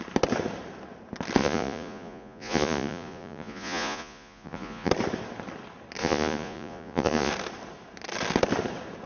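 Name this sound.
firework cake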